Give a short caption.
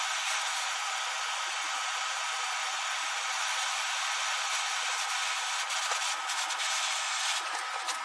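MAPP gas hand torch burning with a steady hiss as it heats a small steel punch toward a non-magnetic glow for hardening.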